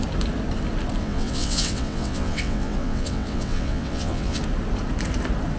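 Light handling noises: scattered soft clicks and taps, with a brief rustle about one and a half seconds in, over a steady low hum.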